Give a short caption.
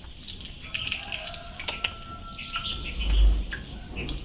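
Century-egg shells crackling in small sharp clicks as they are cracked and peeled by hand.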